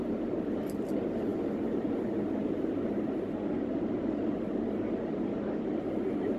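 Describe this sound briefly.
Steady running noise inside an R142A subway car underway, the wheels on the rails and the car's running gear.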